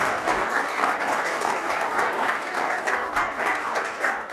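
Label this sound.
applause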